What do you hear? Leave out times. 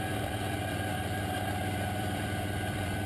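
Late model stock car's V8 engine running hard under race load, heard from inside the cockpit. The engine note holds fairly steady, rising and falling only a little.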